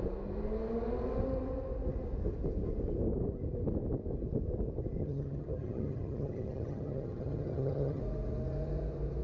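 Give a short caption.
Wind rumbling over the helmet-mounted microphone while riding a motorbike.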